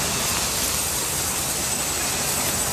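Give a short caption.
Large band saw running in a sawmill while a log is fed through it by hand, a steady mechanical noise.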